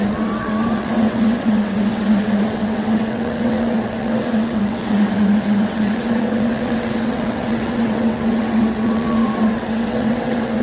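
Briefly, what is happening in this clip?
Motorboat engine running steadily at speed while towing a banana boat.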